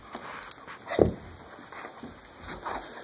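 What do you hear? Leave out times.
A pit bull–Labrador mix dog playing rough with a rubber KONG bone on a rug.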